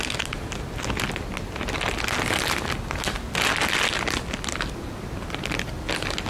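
Crinkling and rustling of a wrapped toy's packaging as a squirrel monkey handles it and tries to open it, in irregular bursts, loudest about three and a half seconds in.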